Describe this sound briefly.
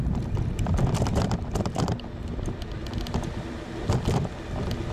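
Wind buffeting the microphone of a camera mounted on a moving electric kick scooter, over road rumble from its tyres on asphalt, with scattered short knocks.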